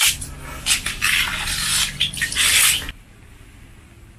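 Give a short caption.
Ice scoop skimming slush and water out of an ice-fishing hole: irregular wet sloshing and splashing.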